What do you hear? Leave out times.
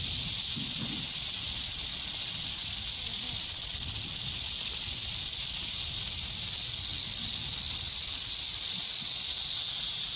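Snake hissing.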